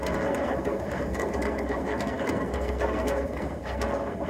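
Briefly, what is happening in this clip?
Rapid, steady mechanical clicking over a low hum, typical of a sailboat winch's pawls as it is cranked to hoist a person up the mast on a halyard.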